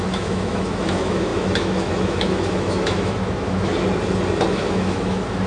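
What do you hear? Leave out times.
Steady roar of a gas wok burner with a low hum underneath, while a steel ladle clinks against the wok a few times.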